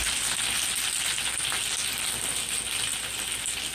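Unsalted butter sizzling in a skillet of freshly cooked penne, a fine crackling hiss that slowly dies away.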